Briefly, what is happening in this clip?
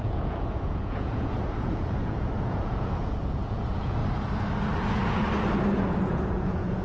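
Steady rumble of a moving road vehicle.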